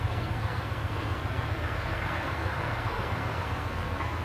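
Empty autorack freight cars rolling past, a steady rumble of steel wheels on the rails.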